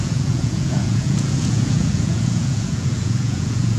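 Steady low rumble of wind buffeting the microphone, with a faint short squeak about a second in.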